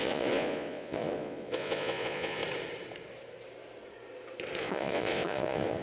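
Paintball fire: a dense rattle of rapid shots and paintballs striking, fading over the first three seconds, then three sharp, loud pops a fraction of a second apart near the end.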